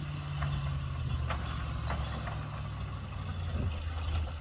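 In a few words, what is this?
truck engine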